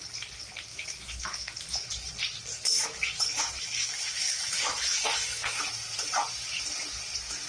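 Sliced onions, tomatoes and green chillies sizzling in hot oil in a metal wok, with a flat metal spatula scraping and clacking against the pan as they are stirred; one sharp clack about two and a half seconds in.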